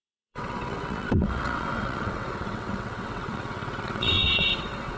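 Steady city traffic noise that cuts in about half a second in, with a sharp thump about a second in and a short vehicle horn beep near the end.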